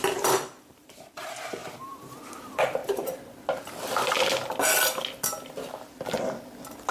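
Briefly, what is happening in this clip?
Kitchen clatter of a chef's knife and a plastic chopping board as diced onion is scraped off the board into a plastic mixing bowl: a run of sharp knocks and taps.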